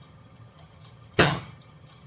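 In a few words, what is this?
grinder stand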